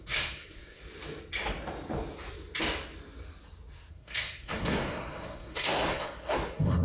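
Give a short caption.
Hand caulking gun dispensing construction adhesive.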